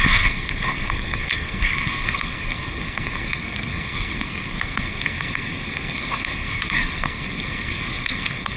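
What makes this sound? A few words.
clicks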